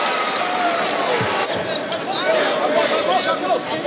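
Arena sound of a basketball game: a ball bouncing on the hardwood court, with scattered short strikes over a steady background of crowd noise.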